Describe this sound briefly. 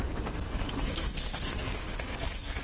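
Banshee mountain bike descending a rough downhill trail, heard from an action camera on the rider: a constant rattle and clatter of chain, suspension and tyres on dirt and rock, with many sharp knocks, over a low wind rush on the microphone.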